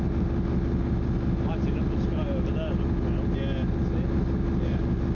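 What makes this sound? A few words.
boat engine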